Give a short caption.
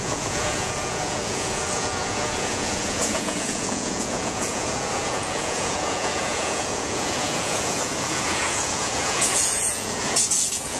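Intermodal freight train's cars, trailers on flat cars, rolling past at close range: a loud, steady rumble and rattle of steel wheels on the rails, with clacking over the rail joints.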